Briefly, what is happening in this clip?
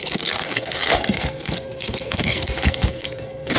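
Foil wrapper of a Topps Chrome baseball card pack being torn open and crinkled by hand.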